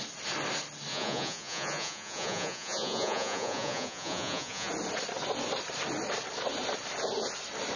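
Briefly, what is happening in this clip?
Pressure-washer jet spraying water onto a truck.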